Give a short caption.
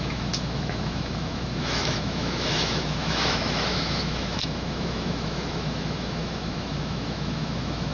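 Modern Fan Co Cirrus Hugger ceiling fan's GE stack motor running steadily on medium speed, a faint even hum.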